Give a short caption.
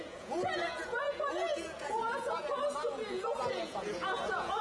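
Several people talking at once, their voices overlapping in close-up chatter.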